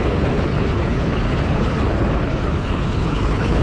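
Steady rush of wind and road noise on the microphone of a motorcycle riding along.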